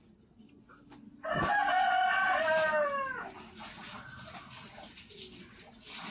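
A rooster crowing once, a long call of about two seconds that falls in pitch at the end, followed by fainter scratchy noise.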